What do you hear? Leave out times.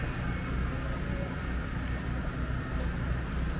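Outdoor street ambience: people talking and a steady low hum.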